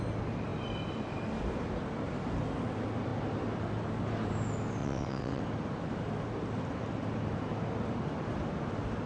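Kintetsu 22000 series electric train rolling slowly into a station platform, over a steady low hum, with a brief high whine that falls in pitch about five seconds in.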